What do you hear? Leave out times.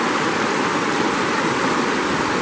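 Shallow, rocky river running over riffles: a steady rush of water.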